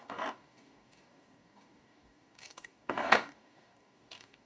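Strip of freshly printed label tape being handled at a small Bluetooth label printer's outlet: four short papery rustles and scrapes, the loudest about three seconds in.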